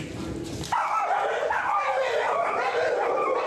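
Kennel dogs barking and yipping excitedly, a dense, loud, overlapping run of calls. Before it, a low steady hum cuts off abruptly about a second in.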